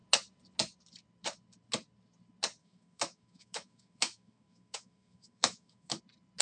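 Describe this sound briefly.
Baseball trading cards being thumbed one at a time off a stack held in the hands, each card giving a sharp snap or click.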